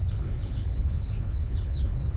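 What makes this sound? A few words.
chirping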